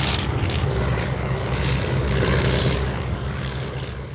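Light single-engine propeller plane landing, its engine and propeller running steadily, then fading away near the end.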